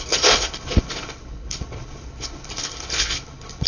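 Foil wrapper of a trading-card pack crinkling and tearing as it is pulled open by hand, with a sharp rip about half a second in and another burst of crinkling near the end.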